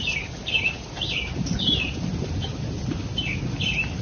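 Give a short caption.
A bird singing faintly.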